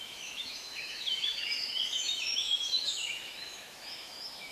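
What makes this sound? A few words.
songbird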